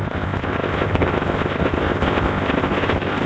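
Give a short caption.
KTM 990 Adventure's V-twin engine running steadily as the bike rides along, heard from an on-board camera with wind buffeting the microphone. Loud and even, with no clear revs or pauses.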